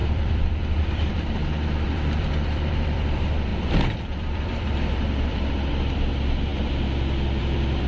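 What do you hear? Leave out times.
Truck engine running steadily under way, heard from inside the cab as a strong low drone.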